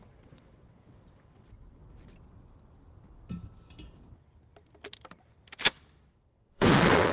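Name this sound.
shotgun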